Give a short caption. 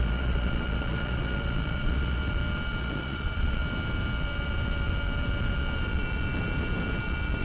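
Brushless motor of a Mini Talon FPV plane (Sunnysky 1240kv turning an 8x6 prop) running in flight, a steady high whine over a loud low wind rush.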